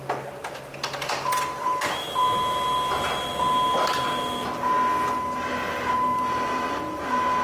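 Power side-mirror motor of a 2002–08 Dodge Ram running as the door's mirror switch is worked: a few clicks of the switch, then a steady whine that breaks off briefly about once a second as the mirror is driven one way and another. The new mirror is adjusting as it should.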